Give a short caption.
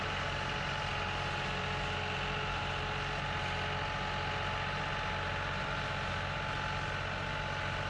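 Case International 385 tractor's engine running steadily as it pulls a V-rake through hay.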